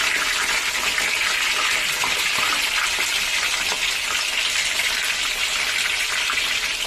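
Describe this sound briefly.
Chicken kebab pieces deep-frying in hot oil in a steel kadai with curry leaves and green chillies: a steady sizzle with scattered small crackles and pops.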